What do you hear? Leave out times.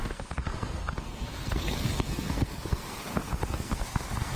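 Water rushing and splashing around an inner tube sliding down a water slide, with the crackle of spray hitting the action camera.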